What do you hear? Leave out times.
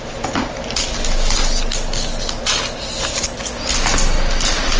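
Trading cards being handled at a table: cards sliding and flicking against each other, with many scattered sharp clicks and rustles.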